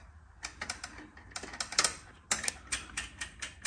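Quick, light metallic clicks and ticks, irregularly spaced, as a small accessory is threaded by hand onto the threaded end of a MotoSmartLaser frame-measuring rod in a motorcycle's rear axle.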